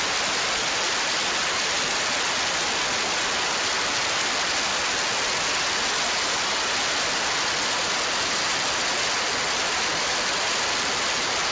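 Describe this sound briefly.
Steady rushing wind noise on the onboard camera of a kart running at speed, with a faint steady whine underneath.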